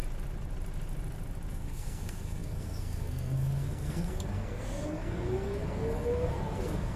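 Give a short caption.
Volvo B10BLE single-deck bus on the move, heard from inside the saloon: a steady low engine and road rumble.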